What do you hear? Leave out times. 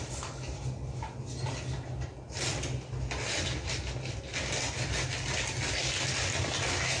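Hands rustling and crinkling thin white plastic wrapping, with small clicks and knocks against a metal cookie tin.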